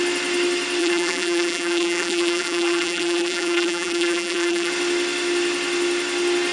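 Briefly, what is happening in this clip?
Small electric wood lathe running at speed, its motor giving a steady hum with a slight regular pulse.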